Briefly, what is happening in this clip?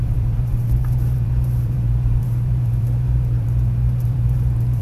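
Steady low hum with a faint hiss over it and a few faint high ticks.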